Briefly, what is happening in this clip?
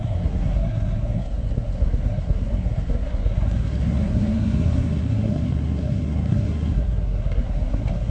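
Harley-Davidson Road King sidecar combination's V-twin engine running on the move.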